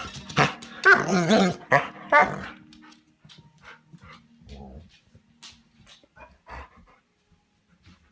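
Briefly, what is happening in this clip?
Bernese Mountain Dog 'talking': a run of barks and grumbling vocalizations with wavering pitch, a protest at being left behind.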